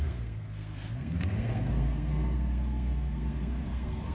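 Pontoon boat's motor running, its pitch rising about a second in as it speeds up, then holding steady.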